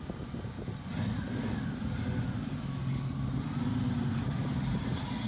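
First-generation Chevrolet Camaro SS's V8 running at low speed as the car rolls past, a steady low rumble.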